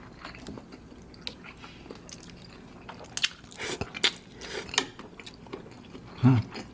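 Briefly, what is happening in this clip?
Close-up eating sounds: a fork and chopsticks clicking against a glass dish and bowl, with noodles being slurped and chewed. There are a few short murmured hums.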